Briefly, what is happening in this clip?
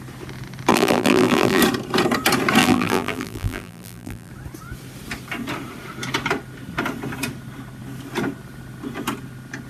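VHS cassette being loaded into a VCR: a few handling clicks.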